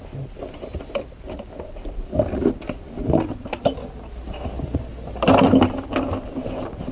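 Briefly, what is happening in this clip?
A metal chain clinking and rattling against a plywood board as the board is handled.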